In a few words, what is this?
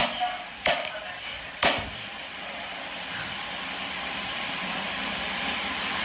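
taps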